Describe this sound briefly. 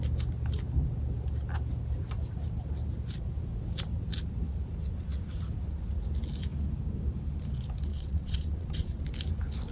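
Fine-tooth comb of an edge brush scraping dandruff flakes off the scalp between braids.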